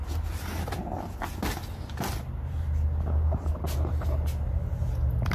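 Handling noise of things on a workbench: a few scattered knocks and clicks over a steady low hum.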